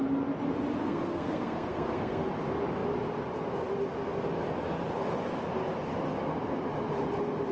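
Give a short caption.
Tokyo Metro 05 series subway train accelerating out of an underground station and running past along the platform.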